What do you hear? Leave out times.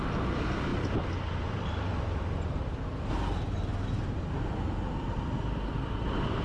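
Steady road traffic noise, a constant low vehicle rumble.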